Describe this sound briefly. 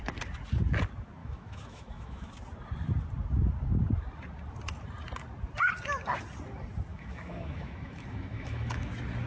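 A toddler's brief, wordless babbling.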